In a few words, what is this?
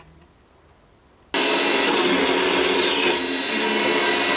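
metal saw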